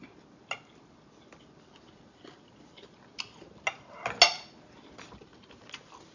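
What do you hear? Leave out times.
Eating sounds close to the microphone: chewing, with sharp clinks of a metal fork against a plate scattered throughout.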